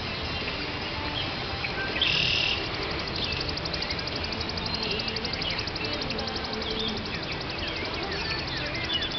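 Outdoor ambience of birds chirping and a fast, evenly pulsing insect trill in the middle, over steady background noise.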